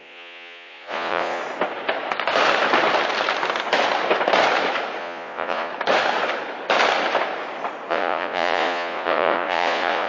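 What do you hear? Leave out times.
Fireworks going off: a few scattered pops.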